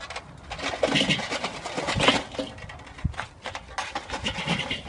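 Burning charcoal tipped out of a homemade metal chimney starter onto the charcoal grate of a Weber kettle grill. The lumps clatter and scrape against the metal in bursts of rattling.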